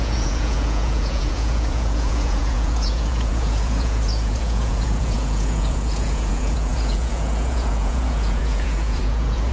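Steady outdoor background noise dominated by a deep, even rumble, with a faint hiss above it and no distinct event.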